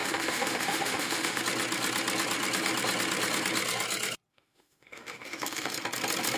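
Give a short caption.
Sewing machine stitching a seam at a steady fast pace in two runs.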